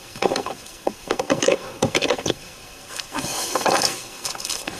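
A string of sharp clicks and light knocks from cooking gear and containers being handled on a camp table, several in quick succession in the middle, with a brief scrape near the end.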